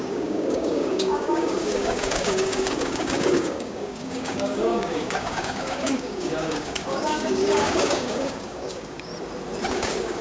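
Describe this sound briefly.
Domestic pigeons cooing over and over, low wavering calls, with scattered sharp clicks among them.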